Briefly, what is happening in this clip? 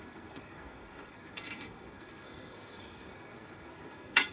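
Metal forks and spoons clinking on plates.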